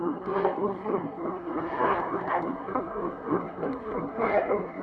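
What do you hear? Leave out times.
Garden-scale model steam locomotive's sound unit chuffing. It starts irregularly.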